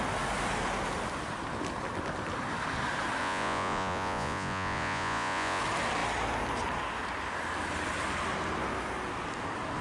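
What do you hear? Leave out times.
Steady road traffic: cars and their tyres passing, with no crossing bell.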